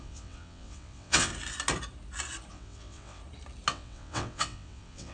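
Wooden spoon stirring a thickening white sauce of roux and milk in a stainless steel pot, with about five sharp knocks of the spoon and a metal ladle against the pot, the loudest about one and a half seconds in. A low hum runs beneath.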